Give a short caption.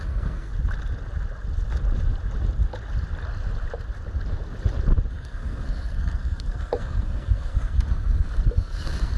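Wind buffeting the microphone in uneven gusts, with choppy water splashing against the bow of a kayak.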